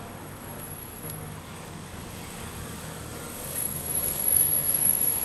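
Road traffic noise from passing cars and motorcycles, growing louder about three and a half seconds in, with a thin high-pitched steady tone over it for the last two seconds.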